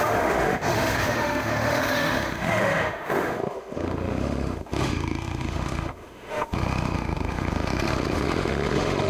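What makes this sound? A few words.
tiger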